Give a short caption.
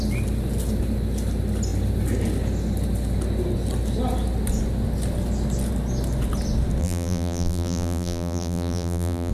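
Outdoor farmyard ambience: a steady low hum with many short, high bird chirps scattered throughout.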